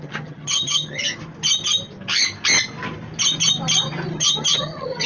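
Small caged parrots calling: clusters of short, sharp, high-pitched chirps and squawks, several a second, with brief pauses between the clusters.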